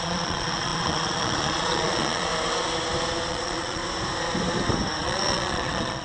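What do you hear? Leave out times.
Blade 350 QX quadcopter's four electric motors and propellers whirring steadily as it hovers, the pitch wavering as the motors speed up and slow down.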